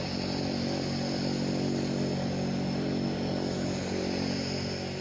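Steady engine drone, a low hum with a hiss above it, starting to fade away near the end.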